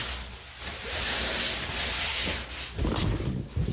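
Rubbing and rustling as the wet dog is handled, swelling and fading unevenly, with a few low knocks about three seconds in.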